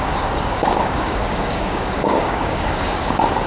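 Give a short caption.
Tennis ball being played on a hard court.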